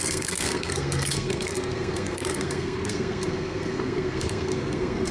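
Plastic snack wrapper crinkling and crackling in quick clicks as it is pulled open and a packaged sponge cake is slid out onto a plate. A steady low hum runs underneath.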